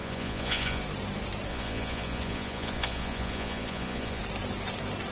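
Seafood marinara sauce simmering in a non-stick frying pan: a steady low sizzle, with a few faint clicks.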